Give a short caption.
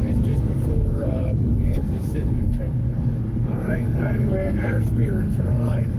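Steady road and engine noise of a car cruising at highway speed, heard from inside the cabin.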